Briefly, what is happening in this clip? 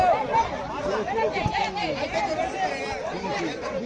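Several people talking over one another, with overlapping voices throughout and no clear single speaker.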